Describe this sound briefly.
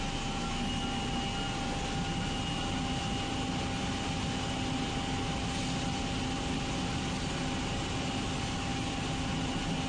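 Steady machine hum with constant whining tones from an automatic glass loading and cutting line.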